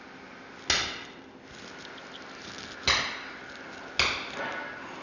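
Ball peen hammer striking an awl set against a crimped CV boot clamp on an ATV drive axle: three sharp metallic taps, each ringing briefly, the last two closer together, as the clamp is worked open to remove it.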